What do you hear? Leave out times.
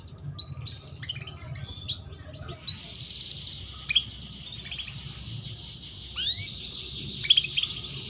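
Canaries calling: repeated short sweeping 'cuit' chirps, with long rapid trills in two long stretches.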